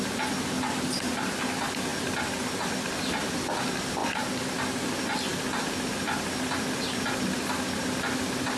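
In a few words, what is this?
clock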